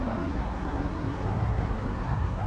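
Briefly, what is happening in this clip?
Steady low rumble of city traffic and idling vehicles beneath an elevated highway.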